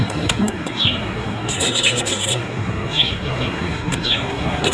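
Small birds chirping: short, falling chirps about every second, with a quick twittering run about one and a half seconds in, and a few soft clicks.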